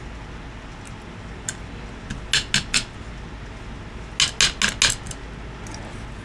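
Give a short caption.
Metal tweezers clicking against the brass plug of a Master Lock Pro Series 6835 and its small pins as the pins are picked out and set down.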